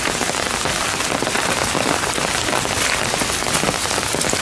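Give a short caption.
Heavy downpour falling on trees, undergrowth and a gravel path: a dense, steady hiss with many close drops striking sharply throughout.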